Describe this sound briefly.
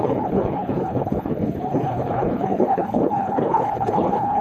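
Bell P-63 Kingcobra fighter's Allison V-12 engine running at takeoff power as the plane lifts off and climbs away, a loud, steady propeller-plane drone.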